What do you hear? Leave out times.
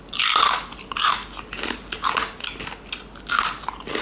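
A person eating raw beef liver with raw bitter gourd close to the microphone: bites, crunches and wet chewing sounds spread through.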